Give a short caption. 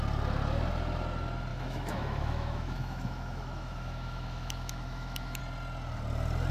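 Farm tractor engine running under load while working a field, its note rising and falling.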